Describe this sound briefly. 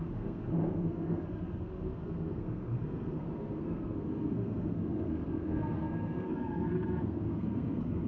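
Electric metre-gauge railcar of the AOMC running on street track, heard from inside the driver's cab as a steady rumble of wheels and traction motors.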